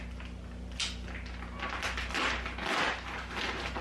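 Plastic bag of seed-starting potting mix rustling as it is handled: several short rustles, the loudest a little past two and a half seconds in, over a steady low hum.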